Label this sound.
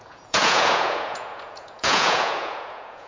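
pistol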